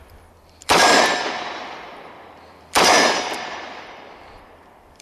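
Two shots from a Ruger LCR .357 Magnum snub-nose revolver, about two seconds apart, each a sharp crack that echoes away over about two seconds. A short faint click follows near the end.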